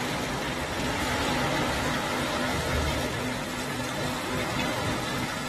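Calm sea washing gently onto a sandy beach: a steady, even hiss of small surf, with a faint steady hum underneath.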